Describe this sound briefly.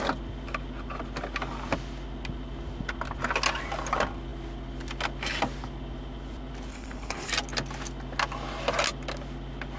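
Sharp plastic clicks and short sliding scrapes of a 2003 BMW 745Li's centre-console cupholders, ashtray lid and storage drawer being opened and closed by hand, coming irregularly in small clusters.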